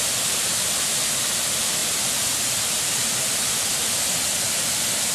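Black Linn Falls, a waterfall on the Rotten Calder, giving a steady, even hiss of falling water.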